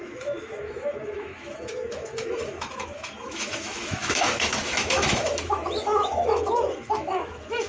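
Domestic pigeons cooing over and over, the calls growing louder a little past the middle. About halfway through comes a short burst of rustling and clicks.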